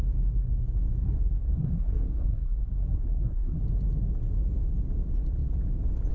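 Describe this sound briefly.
Toyota FJ Cruiser's 4.0-litre V6 and tyres on a snowy dirt road, heard from inside the cabin as a steady low drone. The engine note rises and falls a little at times, with a couple of faint clicks or rattles along the way.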